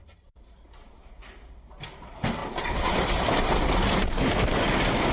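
Loud, steady rushing noise that starts suddenly about two seconds in, with a few faint knocks in it.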